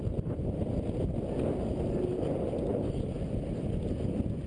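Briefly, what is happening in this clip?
Wind buffeting the bike-mounted action camera's microphone at riding speed, over the rumble of mountain bike tyres rolling across a wooden plank boardwalk. A loud, steady rough rush that flutters rapidly throughout.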